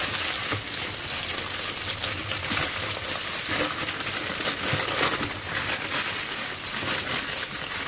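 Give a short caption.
Plastic bag and disposable plastic gloves crinkling and rustling as chilled ground meat is squeezed out by hand into a food processor bowl.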